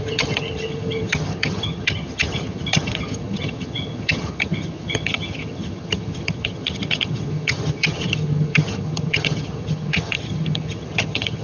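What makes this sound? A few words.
slime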